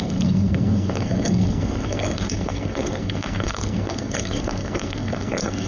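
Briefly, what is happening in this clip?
Close-miked chewing of a mouthful of sushi roll: a run of small wet clicks and crackles from the mouth.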